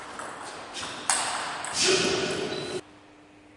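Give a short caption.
Table tennis ball in a rally: paddles strike the ball and it bounces on the table, a run of sharp pings.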